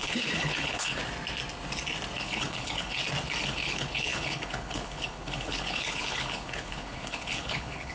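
A wooden orange stick stirring oil and Dead Sea salt scrub in a small glass jar: a quick, irregular clicking and scraping of the stick and salt grains against the glass, thinning out toward the end.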